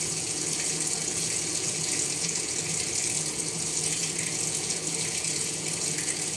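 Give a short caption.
Maytag MVWX655DW1 top-load washer filling on a hot deep water wash: a steady stream of water rushes into the tub onto the towels.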